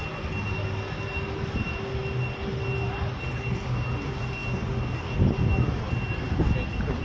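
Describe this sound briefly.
Street traffic: a vehicle's engine running low.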